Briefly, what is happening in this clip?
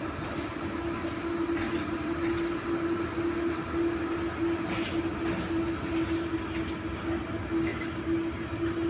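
Container freight train rolling past behind two class-07 electric locomotives, with a steady droning tone over the rumble of the wagons.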